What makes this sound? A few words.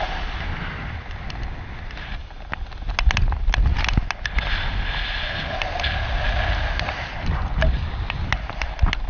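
wind noise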